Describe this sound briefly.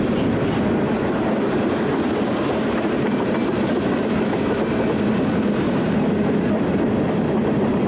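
Freight train cars (boxcars, tank cars and covered hoppers) rolling past close by: a steady, loud rumble and clatter of steel wheels on rail.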